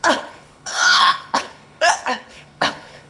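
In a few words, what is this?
laughter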